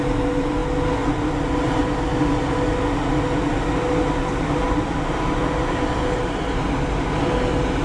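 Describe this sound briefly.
VL80K two-section AC electric locomotive running as it slowly pulls a freight train out: a loud, steady electric hum and whine over the rush of its cooling blowers.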